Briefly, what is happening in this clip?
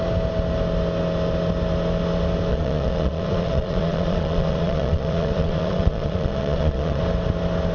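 Yamaha XJ6F motorcycle's 600cc inline-four engine running at an even pitch while cruising, with wind noise over it.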